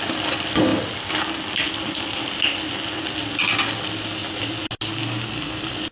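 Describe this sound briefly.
Battered banana fritters (pisang goreng) deep-frying in hot oil in a wok.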